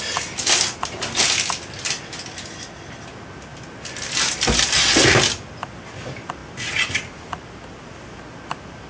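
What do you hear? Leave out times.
Aluminium kitchen foil crinkling and crackling as it is handled, after a few light clicks.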